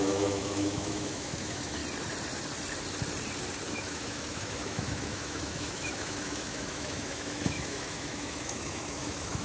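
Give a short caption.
Steady rushing noise, like flowing water.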